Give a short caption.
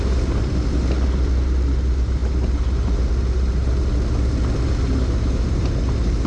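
Motorcycle riding at a steady speed, heard from a camera mounted low by the front wheel: a loud, steady rumble of wind on the microphone over engine and tyre noise, with no marked rises or falls.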